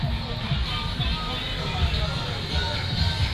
Walking in the shopping street, Various store sounds, Traffic sound